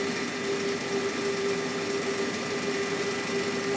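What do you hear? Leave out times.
Steady hum of a cricket bowling machine's motor-driven wheels.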